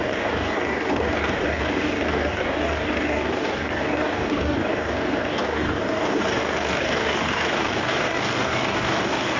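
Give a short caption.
Mercedes-Benz C220d's 2.2-litre four-cylinder diesel idling with a steady diesel clatter.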